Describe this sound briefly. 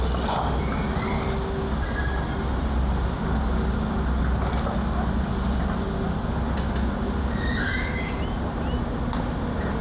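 Heavy diesel earthmoving machines (excavators, a bulldozer and dump trucks) running steadily with a deep engine rumble, broken by a few metallic clanks and brief high squeaks.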